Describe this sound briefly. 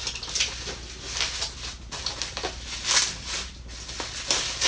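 Plastic bubble wrap crinkling and rustling in irregular bursts as it is pulled off a boxed vinyl figure by hand.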